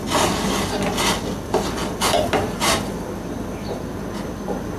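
A spoon scraping and stirring sago pearls in boiling water in a stainless-steel pot, with about six short rasping strokes in the first three seconds, then quieter.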